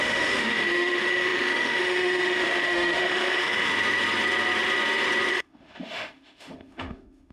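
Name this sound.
wood lathe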